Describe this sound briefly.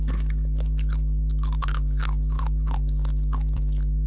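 Dry edible clay chunks being bitten and chewed close to the microphone: irregular sharp crunches, often in quick clusters, all through. A steady low hum runs underneath.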